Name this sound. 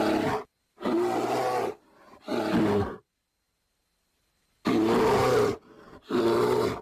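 bear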